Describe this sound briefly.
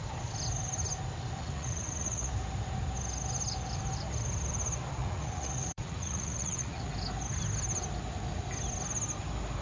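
Insects chirping.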